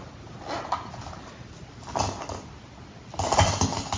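Coins clinking in a small silicone squeeze coin pouch as it is handled, in three short bursts, the last the loudest.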